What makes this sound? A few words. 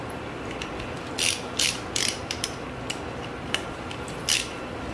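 ratchet wrench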